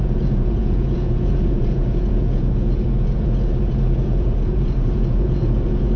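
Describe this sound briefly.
MTZ Belarus 892 tractor's four-cylinder diesel engine running steadily as the tractor drives, heard from inside the cab.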